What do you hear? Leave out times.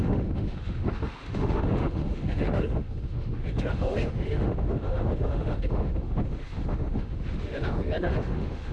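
Wind buffeting the microphone, a steady low rumble throughout, over water sloshing and splashing around legs wading through shallow sea.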